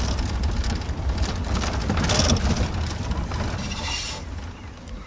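An engine running with a steady low rumble, over a hiss that fades away near the end.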